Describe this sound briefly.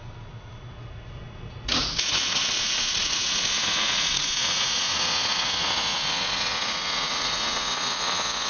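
Wire-feed welding arc crackling steadily as a bead is run.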